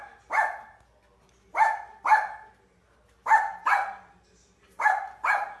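Small dog barking in short, sharp yaps, in four quick pairs about a second and a half apart and a single bark near the end.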